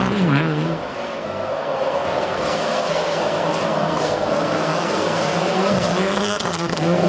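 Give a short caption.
Rally cars at speed on special stages, their engines revving up and dropping back again and again in a string of short clips, one of them a Mitsubishi Lancer Evolution.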